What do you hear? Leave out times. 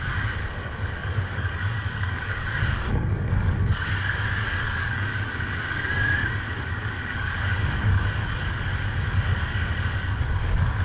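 Wind rushing over a helmet camera's microphone during a parachute descent under an open canopy: a steady low rumble that swells and eases without stopping.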